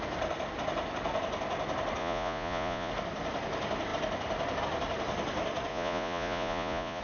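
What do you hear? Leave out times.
Half-scale Case steam traction engine pulling a weight-transfer sled under load, its exhaust chuffing steadily.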